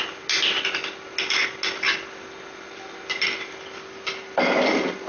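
Light clicks and taps of kitchen utensils against glassware while a milkshake glass is being garnished, with a louder knock about four and a half seconds in.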